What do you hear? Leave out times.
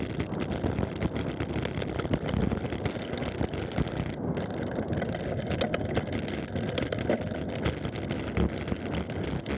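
Wind rushing over a bike-mounted camera's microphone as a mountain bike rides fast on a dirt track, with the tyres rolling over the rough ground and frequent clicks and knocks as the bike rattles over bumps.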